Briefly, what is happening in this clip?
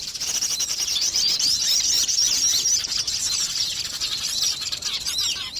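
Dense, busy chirping of Eurasian tree sparrows squabbling, mixed with calls of other small birds.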